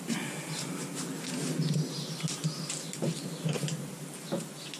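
Rustling of rotted hood fabric and horsehair padding, with scattered small clicks and taps, as the rear window frame of a convertible hood is wiggled loose by hand.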